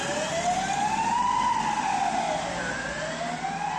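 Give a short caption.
Fire engine's siren sounding a fast warble while responding to an emergency call.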